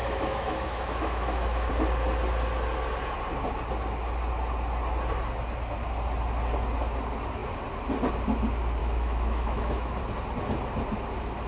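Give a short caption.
Tokyu 5000 series electric train heard from inside the car, running slowly: a steady low rumble that swells and eases.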